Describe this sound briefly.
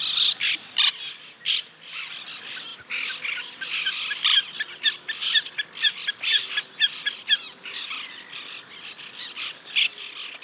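A colony of white-winged terns calling, many short calls overlapping densely.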